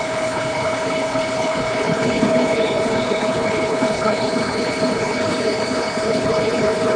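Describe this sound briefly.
Turbocharger-based homemade gas turbine jet engine running, a steady whine over a loud rush of air and combustion.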